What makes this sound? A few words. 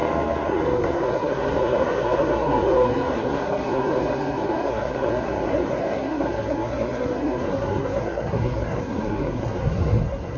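warning siren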